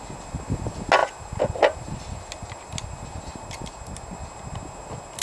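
Umarex Smith & Wesson 586 CO2 air revolver target shooting: a sharp crack about a second in, then a duller, woody knock under a second later, with a few faint ticks later on.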